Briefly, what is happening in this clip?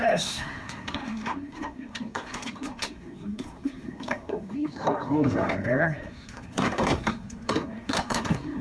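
Irregular clicks, taps and knocks of hand work on a plastic windshield washer reservoir being handled and fitted into place in the engine bay.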